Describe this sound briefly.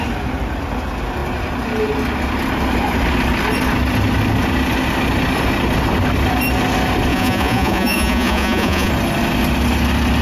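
Mack LR side-loading garbage truck running as it moves along the street.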